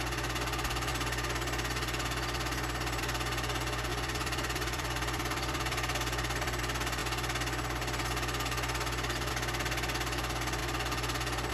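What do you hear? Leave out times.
Film projector running with a steady mechanical hum and a low drone.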